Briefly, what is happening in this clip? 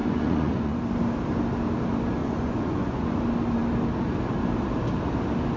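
N700-series Shinkansen bullet train at a station platform, a steady hum over broad running noise as its doors close and it starts to pull away.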